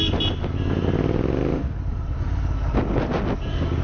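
Royal Enfield Interceptor 650's parallel-twin engine with an aftermarket exhaust, running on the move. Its pitch climbs from about half a second to two seconds in as the bike accelerates, then settles back to a steady low note.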